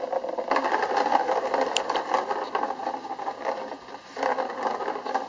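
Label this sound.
cat toy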